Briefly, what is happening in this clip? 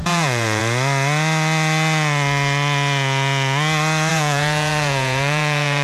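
Top-handle chainsaw cutting oak limbs, held at full throttle in three long runs whose pitch wavers as the chain loads in the wood, dropping back to idle between cuts.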